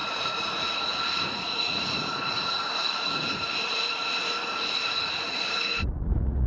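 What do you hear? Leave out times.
Jet engines of a B-2 Spirit stealth bomber (four GE F118 turbofans) running at taxi power: a steady high whine over a rush of exhaust.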